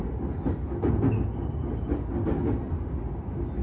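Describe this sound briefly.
Cabin of a JR East E233-0 series electric train running on jointed rail.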